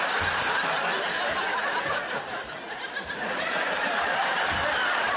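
Studio audience and panellists laughing hard and steadily. The laughter eases briefly a little after halfway, then swells again.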